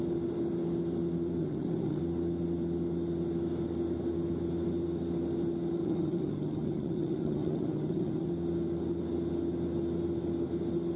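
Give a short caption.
Cabin noise of a Bombardier Dash 8 Q400 turboprop in flight: a steady propeller drone made of a low hum and several steady tones, with a faint high whine above it.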